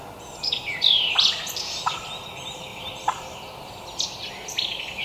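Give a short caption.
Eastern wild turkey gobbling in rapid runs of notes, with songbirds chirping and whistling around it.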